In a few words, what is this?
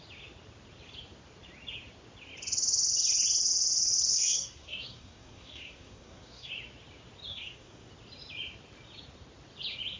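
birds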